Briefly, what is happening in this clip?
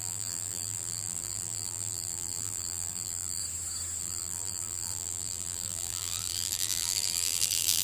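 Radio-controlled model helicopter spooling up: after a faint steady hum.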